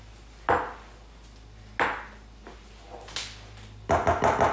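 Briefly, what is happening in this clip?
Spatula knocked against the rim of a glass mixing bowl to shake off stiff beaten egg whites. Two single knocks come first.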